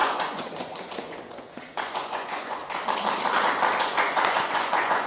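Applause: a group of people clapping, starting abruptly and growing louder in the second half.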